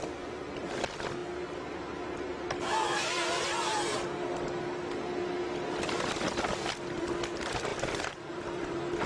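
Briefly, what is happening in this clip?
Tree harvester head processing a felled pine: branches cracking and splintering as the stem is worked through the head, over the machine's steady engine and hydraulic hum. There are louder bursts of rushing, crackling noise.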